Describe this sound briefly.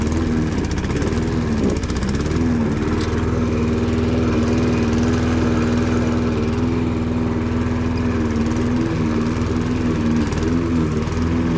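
Petrol walk-behind rotary lawn mower engine running steadily while it is pushed across the lawn cutting grass.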